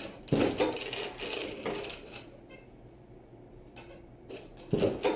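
Knocks and handling noise as a garment is laid out on a steam ironing press, then a second cluster of knocks near the end as the press lid is brought down.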